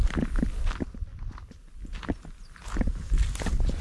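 Footsteps on dry grass and sandy ground: a run of irregular steps, a quieter spell in the middle, then a few more steps near the end.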